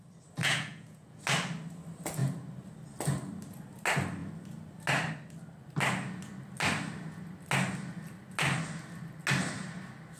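Sharp taps in an even beat, a little more than one a second, each with a short low thud under it.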